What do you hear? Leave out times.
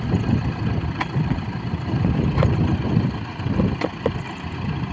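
Kubota tractor's diesel engine idling steadily, stuck in mud.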